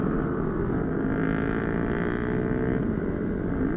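Motorcycle engine running at road speed under rushing wind noise on the microphone; the engine pitch climbs gently for about two seconds, then drops about three seconds in.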